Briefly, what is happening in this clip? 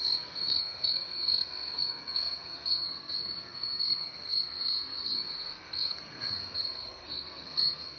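Cricket chirping from a cat-game video playing on a phone.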